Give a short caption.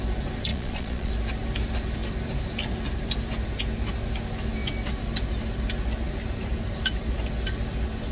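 Steady low hum of an idling truck engine heard inside the cab, with scattered small clicks of a plastic spoon against a plastic food container and quiet chewing.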